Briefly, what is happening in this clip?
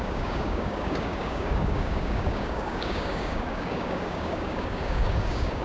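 The Big Thompson River running shallow over rocks, a steady rush of water.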